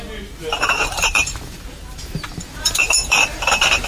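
Glass beer bottles clinking together as they are handled, with a few sharp ringing clinks in two bunches, about a second in and again about three seconds in.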